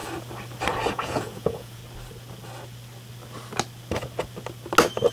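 Rustling and scraping of box packaging being handled, then a few sharp clicks near the end. The loudest, about five seconds in, is the snip of the wire tie holding the plane in its box being cut.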